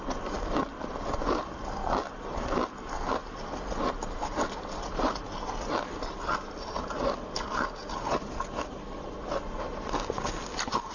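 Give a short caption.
Soft freezer frost being bitten, crunched and chewed close to the microphone, a dense run of irregular crisp crunches, mixed with scraping as frost is pulled from the frosted-up freezer.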